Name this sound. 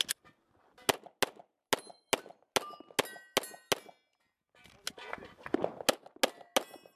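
pistol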